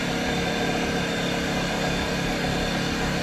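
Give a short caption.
CNC wood turning lathe running and cutting a long wooden blank. Steady machine noise from the motors and spindle together with the tool cutting the spinning wood, with several steady tones and slight swells in loudness now and then.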